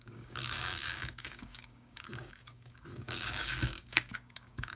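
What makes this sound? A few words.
glue runner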